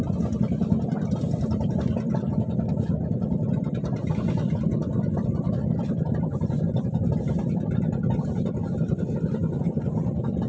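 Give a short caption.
Wind buffeting the microphone: a steady low rumble that flutters rapidly, with no breaks.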